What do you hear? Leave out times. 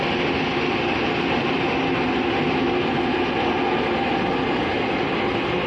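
Taiwan Railway EMU300 electric multiple unit departing, its passing cars making an even running hum over wheel-on-rail noise.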